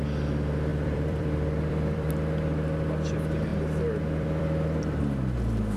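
A vehicle's engine running steadily while driving along a sand track, a low even drone whose note drops slightly about five seconds in.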